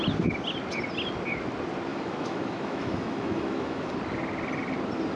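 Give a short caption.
Birds chirping in short, repeated high notes over a steady outdoor rush.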